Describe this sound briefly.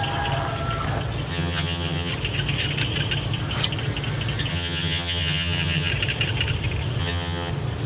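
Rural field ambience: a steady high insect whine and low hum.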